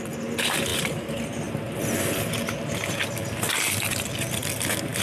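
Dry leaves and plants rustling and crackling a few times, in short brushes, as the ground cover is searched through.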